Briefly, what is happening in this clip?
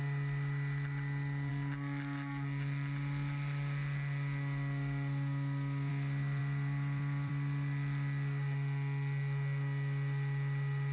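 Electric motor and propeller of a Sonic 185 RC motor glider, heard from a camera on the plane, running steadily at one constant pitch: a loud, even buzz.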